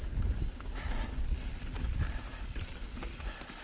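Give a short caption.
Mountain bike running fast down a rough dirt trail: the tyres and frame rattle and knock over rocks and bumps, over a steady low rumble of wind on the microphone.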